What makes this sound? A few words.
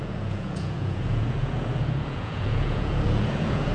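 engine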